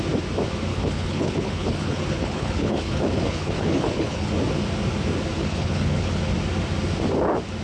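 Steady low hum of a passenger ferry's engines, heard from the open deck while the ship is under way, with wind gusting on the microphone, strongest about seven and a half seconds in.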